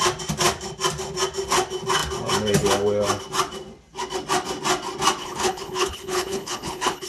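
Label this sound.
jeweler's saw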